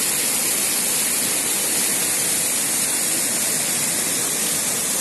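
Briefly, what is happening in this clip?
Waterfall pouring and splashing onto rock: a steady rushing hiss, heavy in the high end, that holds an even level throughout.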